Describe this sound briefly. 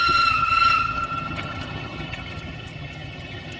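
Horn of Electroputere 060-DA (LDE2100) diesel-electric locomotive 60-0510-2, the 'whistle loco'.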